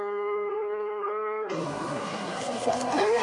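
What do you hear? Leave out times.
Sports car engines accelerating hard in a quick run of separate clips: each one revs up in pitch through a gear, drops at the shift and climbs again.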